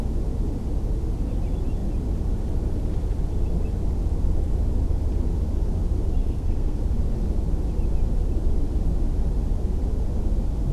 Soundscapes > Nature
Very beautiful park. Plenty of bird sounds arguably interrupted by large cargo boat ships traversing in the distance. #09:24 - Weird Sound! #09:40 - Weird Rumble! #10:00 - Bird Call 2 (DST), again #14:05 - Bird Call 7 (DST) #14:19 - Bird Call 7 (DST), again #17:54 - Bird Call 8 (DST) #18:03 - Edward the Fly #22:12 - Bird Calls Mix #00:53 - Bird Call 1 (MED) #01:09 - Edward the Fly #01:46 - Bird Call 2 (DST) #01:51 - Bird Call 1 (DST) #02:05 - Bird Call 3 (MED) #02:10 - Boat Continues Approaching #03:46 - Bird Call 4 (DST) #04:26 - Bird Call 5 (DST) #05:04 - Boat Gets Louder #05:38 - Bird Call 1 (MED) #06:58 - Me Walking Around (SORRY!) #07:08 - Bird Call 6 (MED) #07:23 - Bird Call 6 (MED) (CONT) #07:40 - Bird Call 7 (MED) (Same bird as 6?) #08:04 - Stupid Plane #08:42 - Long Bird Call Mix! #08:46 - Bird Call 8 (MED) #08:53 - Bird Call 1 (MED), again #09:05 - Bird Call 10 (MED) #09:48 - Bird Call 11 (MED) #10:21 - Bird Call 12 (MED) #10:29 - Bird Call 13 (MED) (Same bird as 13?)